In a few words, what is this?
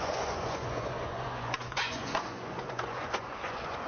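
skateboard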